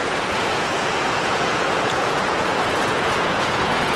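Steady wash of surf breaking on a sandy beach, with a faint click about two seconds in.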